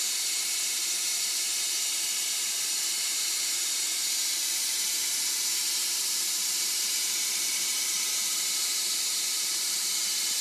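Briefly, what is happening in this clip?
Grizzly G0602 metal lathe running steadily, a whine of several steady tones over a hiss.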